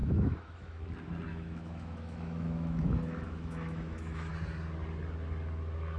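A vehicle engine idling steadily as a low, even drone, with a short loud rumble in the first half-second.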